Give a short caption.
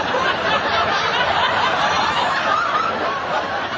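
Audience laughter: many people chuckling and giggling together, swelling and easing without a break.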